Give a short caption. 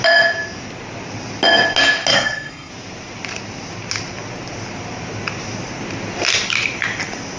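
Wire whisk stirring a dry flour and sugar mix in a glass bowl, with light scraping and clinking of the wires against the glass.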